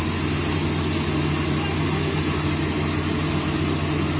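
Kubota rice combine harvester's diesel engine running steadily while it cuts and threshes rice, an even low hum at constant pitch.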